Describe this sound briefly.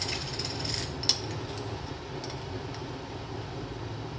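Small measuring spoon clinking and scraping against a bottle and a pan as kombu dashi powder is scooped out and stirred into sliced onion and mushrooms.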